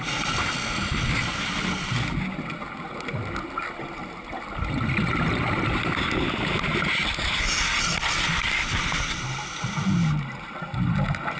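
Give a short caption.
Scuba regulator breathing underwater.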